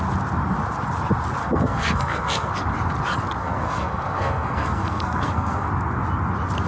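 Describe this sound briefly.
Footsteps of a person and a dog walking along.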